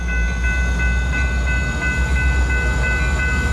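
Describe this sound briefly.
Approaching Canadian National freight train led by a CN SD75I.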